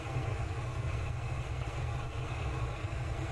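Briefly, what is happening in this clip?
2014 Ford Mustang's 3.7-litre V6 cruising, heard from outside at the front of the car, with a steady heavy low rumble of wind and road noise over the engine.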